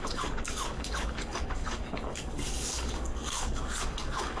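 Close-miked biting and chewing of a fresh apple slice: irregular crisp, wet crunches throughout.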